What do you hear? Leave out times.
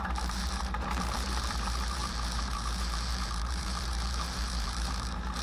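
Engines of a twin-engine pulling garden tractor running at idle.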